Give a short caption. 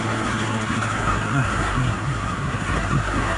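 Tractor engine running steadily as the tractor drives along, heard from the driver's seat close to its upright exhaust stack.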